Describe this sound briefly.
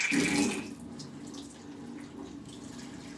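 Water running from a tap into a container being filled.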